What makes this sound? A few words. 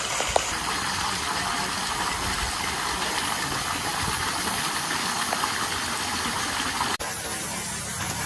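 ambient noise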